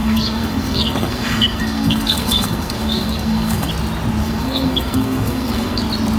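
A brood of young meat chicks peeping, many short high chirps scattered throughout, over a steady low hum.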